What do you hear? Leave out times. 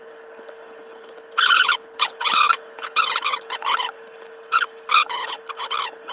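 Hot glue gun squeaking in irregular bursts of short squeaks as the trigger is squeezed and the glue stick is pushed through, over a steady background hum.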